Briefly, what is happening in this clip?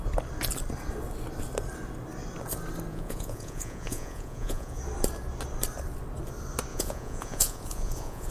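Close-miked eating of soft sponge cake.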